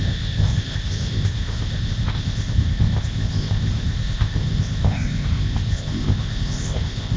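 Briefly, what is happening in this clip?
Steady, high-pitched drone of insects, with a low rumble underneath and scattered faint short chirps.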